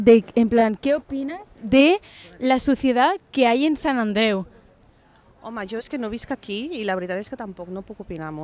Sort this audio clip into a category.
Sound effects > Human sounds and actions